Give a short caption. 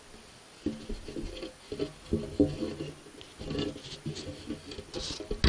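Handling noise from an action camera being picked up and moved: muffled rubbing and bumps against the housing.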